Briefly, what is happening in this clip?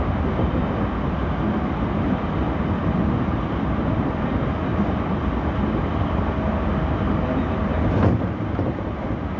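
JR East E231 series (renewed) electric multiple unit running on the line, heard from inside the car.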